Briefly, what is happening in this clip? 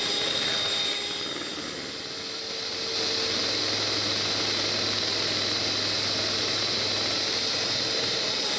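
Handheld electric mixer with twin wire beaters whisking pancake batter.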